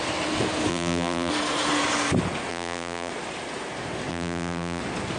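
Gusty wind and steady rain hissing. A faint steady hum ends with a single sharp knock about two seconds in, after which the rain goes on more quietly.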